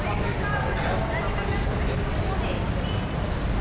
Soundscapes > Urban
250730 165533 PH Loud siren in Calapan
Loud warning siren in Calapan city at 5PM. Everyday at 7AM, 12PM and 5PM, people living in Calapan city (Oriental Mindoro, Philippines) can hear the loud siren audible at #0:30. As I recorded it as 5PM, one can also hear students chatting and playing in the suroundings, some distant street loudspeakers, and quite heavy traffic in the town. Recorded in July 2025 with a Zoom H5studio (built-in XY microphones). Fade in/out applied in Audacity.
Calapan-city, typhoon, urban, city, soundscape, people, military, danger, noisy, fire, alert, Philippines, field-recording, bomb, traffic, vehicles, defence, atmosphere, town, voices, ambience, disaster, alarm, civil, siren, hurricane, loud, tornado